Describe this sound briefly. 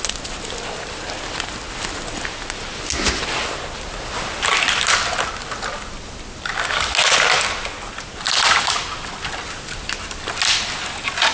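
Small campfire of burning twigs crackling.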